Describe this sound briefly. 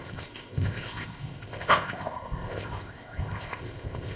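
Hands kneading a wet mixture of beef mince, blended vegetables and tomato paste in a ceramic bowl: soft, irregular squelching strokes.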